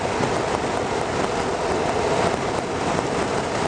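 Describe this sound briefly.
Steady wind rush over a motorcycle-mounted camera microphone at road speed on a gusty day, with the riding noise of the bike under it.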